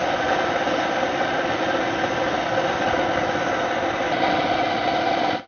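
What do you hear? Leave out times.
Compressed-air spray gun hissing as primer is sprayed, the hiss stopping and starting several times over a steady machine hum.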